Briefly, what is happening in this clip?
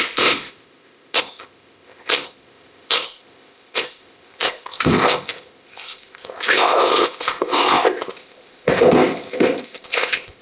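Slime being squeezed, stretched and poked by hand: irregular sharp crackles, pops and squelches.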